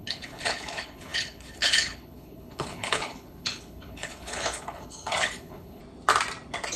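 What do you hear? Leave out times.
Cooked crabs being put by hand into a stainless steel pot, their hard shells knocking and clattering against the metal pot and the glass bowl in short, irregular clicks.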